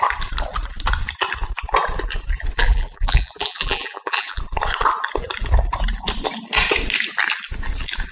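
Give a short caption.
Two Italian greyhounds eating raw minced beef from stainless steel bowls: wet, irregular chewing, lapping and smacking with many sharp clicks and a few low knocks.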